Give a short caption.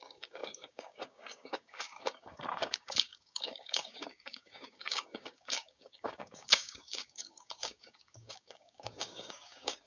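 Close-miked eating of pakhala bhata (rice soaked in water) with fried vegetables: wet chewing and crisp crunching with many small mouth clicks.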